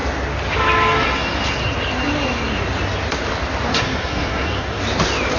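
Outdoor farmyard ambience over a steady low rumble. There is a short honk about half a second in, followed by a thin high tone, two sharp clicks and a few faint chirps.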